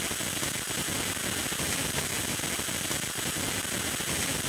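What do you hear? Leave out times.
High-voltage flyback arc buzzing and crackling loudly and steadily as it runs through powered high-voltage modules.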